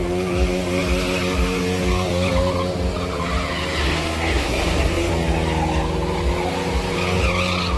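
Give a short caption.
Stunt motorcycle engine held at high revs while its rear tyre spins and skids through drift circles on concrete.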